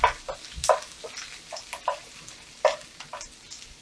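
A slotted spatula stirring and scraping diced onion and peppers around a stainless steel frying pan, in about a dozen short, irregular strokes, with a faint sizzle as the vegetables sweat.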